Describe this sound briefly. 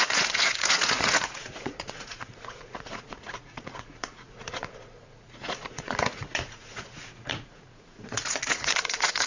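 Panini Prizm hockey card pack wrappers being torn open and crinkled, in two stretches of crackling wrapper noise with a quieter gap between them holding a few light clicks.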